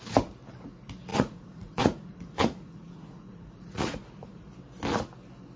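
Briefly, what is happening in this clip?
A meat cleaver slicing through an onion on a plastic cutting board: about a dozen sharp knocks of the blade on the board at uneven spacing.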